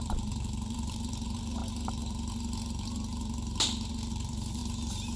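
Portable fire-pump engine running at a steady idle, with a sharp crack about three and a half seconds in. Voices start shouting near the end.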